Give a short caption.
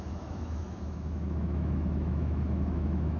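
Cabin noise in a Boeing 737-900 in flight: the steady low drone of its CFM56-7B turbofan engines and rushing air.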